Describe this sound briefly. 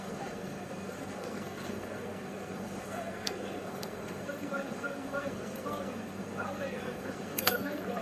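A few faint, sharp clicks of small metal parts being handled as wrapped Kanthal coil leads are fitted into the posts of a rebuildable atomizer deck, over a low steady room hum.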